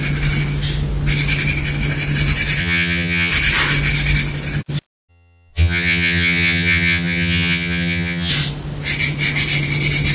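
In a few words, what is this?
marker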